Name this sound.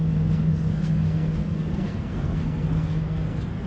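machine hum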